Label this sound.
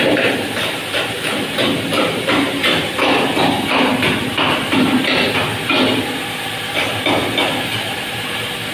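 hammer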